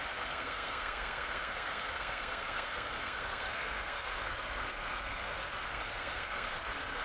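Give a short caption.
Steady rush of stream water.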